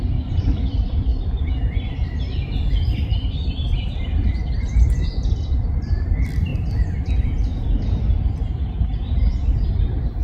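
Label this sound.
birds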